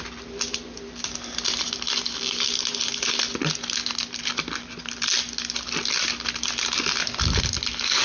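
Foil wrapper of a 1994 Pacific Triple Folders football card pack crinkling irregularly as it is handled, then being torn open near the end.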